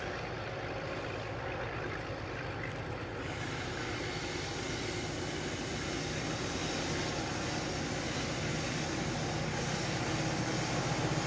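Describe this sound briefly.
Diesel locomotives of a loaded grain train, EMD- and ALCO-powered, labouring up a grade: a steady engine drone that grows louder as the train draws near.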